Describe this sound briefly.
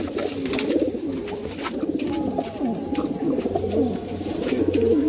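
Many Madrasi pigeons cooing at once in a steady, overlapping chorus, with scattered faint clicks.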